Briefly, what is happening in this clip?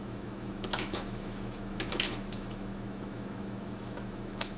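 Wax-sealing tools being handled on a craft table: about a dozen sharp, irregular clicks and taps as a wax spoon, brass seal stamps and other small tools are picked up and set down.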